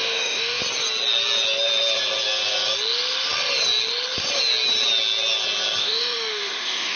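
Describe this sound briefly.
Angle grinder grinding down the weld bead on a steel exhaust pipe, its pitch dipping and recovering again and again as the disc bites the metal.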